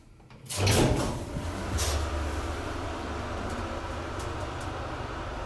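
1972 VALMET-Schlieren single-speed traction elevator starting off after a floor button is pressed. About half a second in there is a sudden clunk as the machine starts, then a steady low hum while the car travels.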